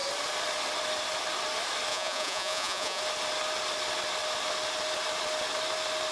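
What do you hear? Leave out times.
Shop vacuum running steadily with a thin steady whine, its hose worked into a motorcycle fuel tank's filler to suck out loose rust sediment.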